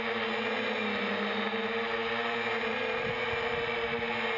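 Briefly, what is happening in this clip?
Electric motors and propellers of a 450-size quadcopter running steadily as it hovers, heard up close from the camera mounted on the craft itself.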